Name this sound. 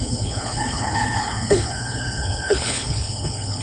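rooster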